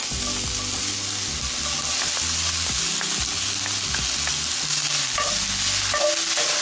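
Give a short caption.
Diced onion and garlic hit hot oil in a cast-iron skillet and start sizzling sharply. The sizzle holds steady while a wooden spoon stirs them, with a few sharp ticks of spatter and spoon on the pan.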